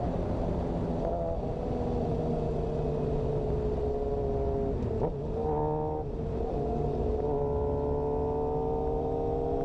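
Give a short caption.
Sport motorcycle engine at highway speed, its pitch climbing and sinking with the throttle.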